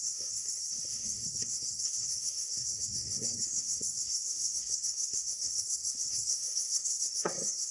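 Loud, dense chorus of forest insects: a high, shrill, continuous drone that pulses evenly several times a second. Under it are a few low dull thuds, and there is a sharper knock near the end.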